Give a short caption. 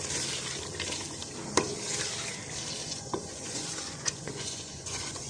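Wooden spoon stirring chicken pieces frying in oil with tomato and spices in a metal pot: a steady sizzle, broken by a few sharp knocks of the spoon against the pot.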